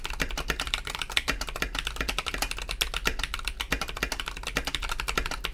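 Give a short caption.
Fast continuous typing on a stock Keychron V3 tenkeyless mechanical keyboard with Tecsee Sapphire tactile switches and plastic custom keycaps.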